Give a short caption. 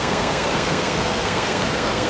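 Steady, even rushing of water, unbroken throughout.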